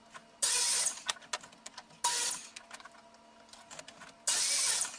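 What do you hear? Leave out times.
Compound miter saw making a run of short cuts.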